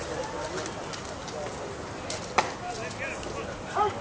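Open-air ballpark ambience with faint voices and bird chirps. A single sharp pop comes about two and a half seconds in, as a pitched baseball smacks into the catcher's mitt, and a lighter knock follows near the end.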